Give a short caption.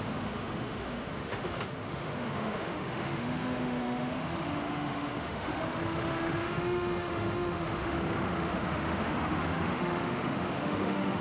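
Diesel engines of buses and a truck pulling slowly around a hairpin bend one after another, the engine note rising and falling in pitch as they change speed.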